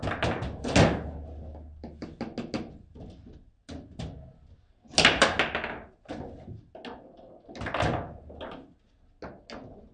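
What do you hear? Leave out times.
Foosball table in play: an irregular run of sharp knocks and clacks as the rod figures strike and trap the ball and the rods bang against the table, with several much louder hits among them.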